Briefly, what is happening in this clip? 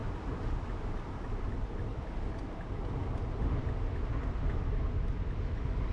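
Steady wind noise buffeting a cyclist's action-camera microphone while riding, a heavy low rumble that flutters in level.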